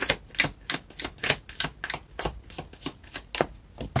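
A tarot deck being shuffled by hand, the cards slapping together in a steady rhythm of about three a second.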